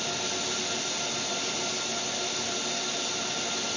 Strangely creepy industrial sound
Industrial sound, very horn like and creepy. A haunted radiator.
haunting, acoustic, vibrating, pipe, Industrial, container